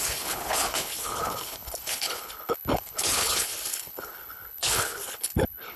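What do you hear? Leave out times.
Footsteps on dry leaf litter and twigs, with leaves and branches brushing past, in an irregular walking rhythm.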